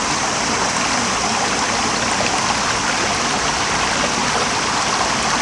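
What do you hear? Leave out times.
Shallow brook running over stones, a steady rush and babble of water.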